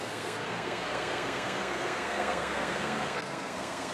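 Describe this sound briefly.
Heavy diesel articulated trucks hauling shipping containers pass close by in steady traffic, their engines pulling under load amid tyre and road noise.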